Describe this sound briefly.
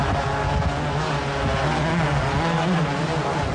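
DJI Inspire quadcopter's propellers whining as it hovers low.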